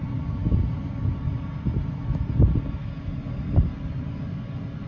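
Wind rumbling and buffeting on the microphone, with a few dull thumps, the strongest about two and a half and four seconds in. A faint steady hum runs underneath.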